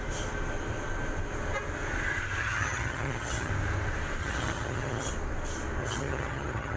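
Vehicle engine and road noise heard from inside the cab: a steady low rumble with a few light clicks and rattles.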